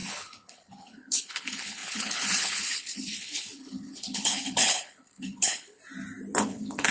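A spoon clinking and scraping against a metal kadai as charoli (chironji) seeds go into hot ghee, with a few sharp clinks in the middle; a steady hiss sets in near the end.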